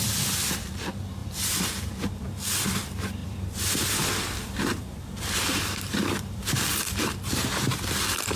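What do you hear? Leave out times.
Thick slime being pressed, stretched and kneaded by hand, giving a run of irregular crackles, pops and tearing sounds as it is pulled apart.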